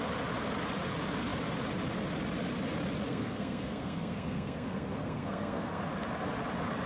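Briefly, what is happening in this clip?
Steady roar of ocean surf breaking and washing over a pebble beach.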